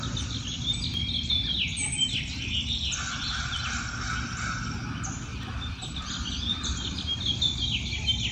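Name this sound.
turkey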